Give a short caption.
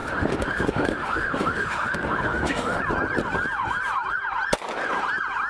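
Police car sirens in a fast rising-and-falling yelp, with sharp cracks cutting through.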